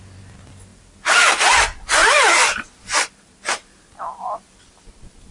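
A few short rasping rubs from a wooden sliding pizza peel handled over a floured countertop, followed by a couple of light ticks.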